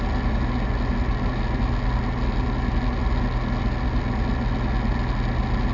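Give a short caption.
Piper Saratoga's single piston engine and propeller droning steadily in cruise descent, heard inside the cabin with airflow noise.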